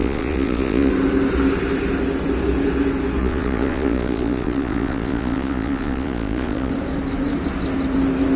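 Electric motor and propeller of a 3D-printed radio-controlled model plane droning in flight, swelling slightly near the start and again near the end as it passes. Insects tick about four times a second through the middle.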